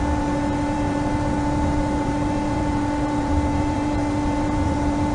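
Steady electrical hum holding two constant tones, one low and one higher, over faint hiss.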